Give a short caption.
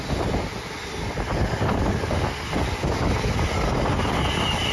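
Container freight train passing close by at speed.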